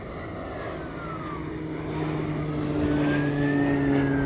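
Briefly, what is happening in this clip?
Warning siren on an Air Tractor AT-802 Fire Boss water bomber wailing slowly up and down, sounded to warn people on the ground of the water drop.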